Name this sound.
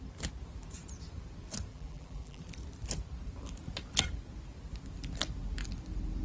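dough poking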